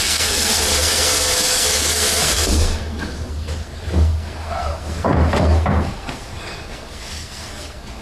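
Kitchen faucet running as hands are rinsed under it, shut off about two and a half seconds in. After that come a few short knocks and rustles, the loudest just before the middle of what remains, as the hands are dried with a paper towel.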